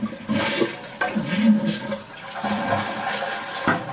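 Toilet cistern being flushed: the lever is pressed and water rushes and gurgles out of the tank, with a few sharp knocks along the way.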